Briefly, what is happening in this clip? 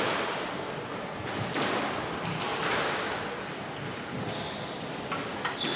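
A squash ball being hit back and forth in a rally.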